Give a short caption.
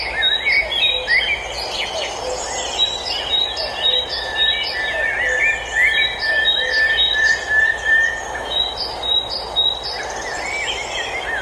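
Outdoor ambience of several birds chirping and singing.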